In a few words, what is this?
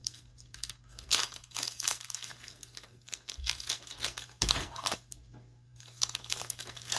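foil wrapper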